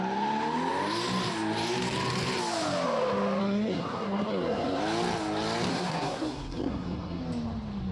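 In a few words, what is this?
drift car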